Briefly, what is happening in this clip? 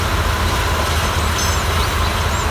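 Diesel locomotive engine running with a steady low rumble as it hauls the grain train slowly along, with a few faint short high squeaks over it.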